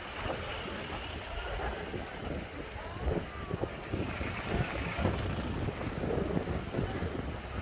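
City street traffic and wind buffeting the microphone on the open top deck of a moving double-decker tour bus, over a steady low rumble, with faint passengers' voices in the background.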